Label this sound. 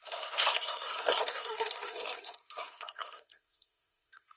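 pouring water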